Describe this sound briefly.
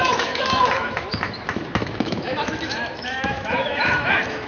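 Basketball bouncing on a hardwood gym floor during play, with a steady hubbub of players' and spectators' voices echoing in the gymnasium.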